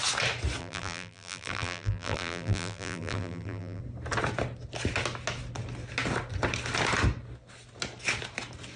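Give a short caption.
Sheets of vellum and paper rustling and crinkling as they are flipped through in a folder, a run of irregular swishes with short pauses between.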